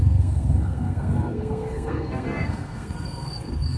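Road traffic with a large truck's engine close by: a low, steady rumble, loudest in the first second or so and easing off after.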